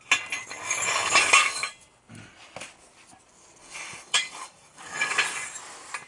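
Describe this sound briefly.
Metal transmission crossmember being slid back and forth across the truck's frame rails.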